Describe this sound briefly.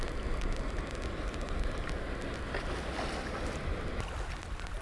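Wind buffeting the microphone in a steady low rumble, over small waves washing against the jetty rocks, with scattered light clicks.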